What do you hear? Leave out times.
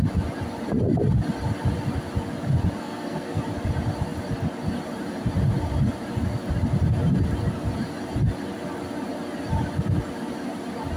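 Steady low hum of a ship's engines and machinery, overlaid by irregular low rumbling gusts of wind buffeting the microphone on the open deck.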